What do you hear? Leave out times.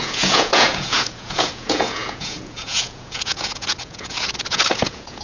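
Hand-tool work on workshop parts: scattered light knocks and clinks.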